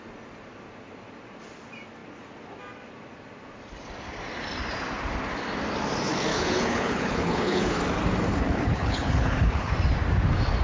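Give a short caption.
Scania V8 truck engine through an open straight-through exhaust (a howler pipe), with a deep, loud exhaust note as it pulls away.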